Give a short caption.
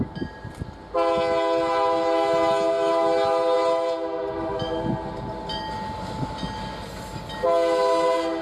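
Canadian Pacific EMD SD40-2 locomotive's multi-note air horn sounding four blasts.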